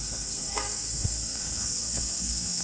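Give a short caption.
A steady, high-pitched drone of insects calling.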